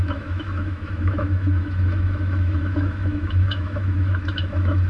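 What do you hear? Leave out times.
Lemken VarioPack furrow press rolling over freshly ploughed soil behind a tractor-drawn plough: a steady low rumble with scattered metallic clicks and knocks from the press rings.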